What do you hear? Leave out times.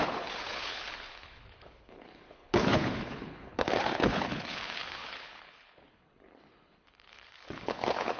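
Fireworks going off.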